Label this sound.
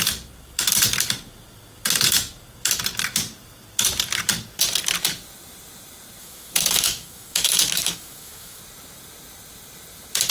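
cassette deck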